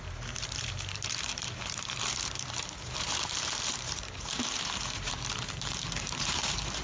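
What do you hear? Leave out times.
Thin plastic courier mailer pouch crinkling and rustling as it is handled and torn open.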